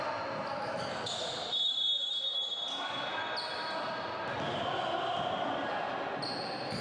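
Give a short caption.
Basketball game play on an indoor hardwood court: the ball bouncing and players' voices calling out, echoing through a large gym hall.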